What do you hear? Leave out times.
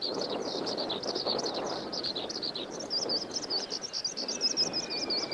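Small birds chirping and singing continuously over the rushing noise of an F-2 fighter's jet engine as it comes in and lands.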